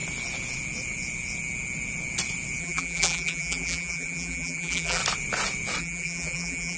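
Night insects chirring steadily in two high tones, with a few soft scratches and clicks of fingers spreading and pressing grainy sand and soil on the surface of a bonsai pot.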